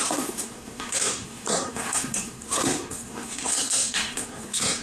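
Cardboard monitor box being cut and torn open by hand: a string of short, irregular scrapes and rips of cardboard and packing tape.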